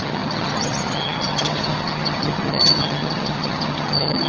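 Small birds chirping in short, high notes, the loudest twice in the second half, over steady outdoor background noise with a few faint sharp clicks.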